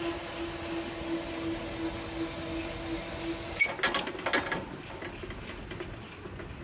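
Railroad crossing bell ringing as a steady pulsing tone, stopping about three and a half seconds in as the crossing gate arm rises, followed by a few sharp clanks from the gate mechanism.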